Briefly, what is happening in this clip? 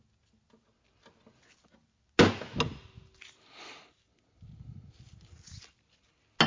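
Steel transmission parts, the planetary gear set among them, knocking and clinking as they are handled during a teardown: a string of separate sharp metal knocks, some ringing briefly.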